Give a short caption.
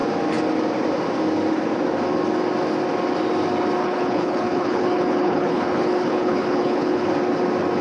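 Roller coaster chain lift running as a loaded train climbs the lift hill: a steady mechanical drone with several held tones.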